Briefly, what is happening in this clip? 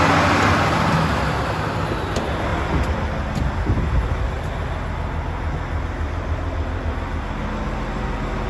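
Volvo D13C 460 hp six-cylinder turbo diesel idling steadily.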